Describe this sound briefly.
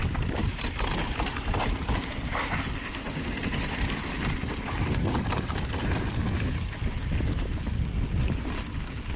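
Wind buffeting the camera microphone, with the continual rattle and irregular knocks of a Vitus Sommet mountain bike riding down a rough trail.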